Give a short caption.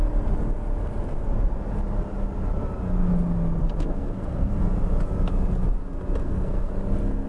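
Porsche sports car driving at road speed, heard from inside the cabin: a steady engine drone over road and tyre noise.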